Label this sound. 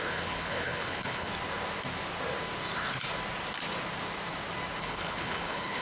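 circlip pliers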